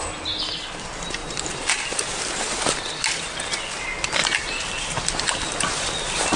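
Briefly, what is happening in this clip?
Chopping into a wooden bowl blank with a short-handled edged hand tool.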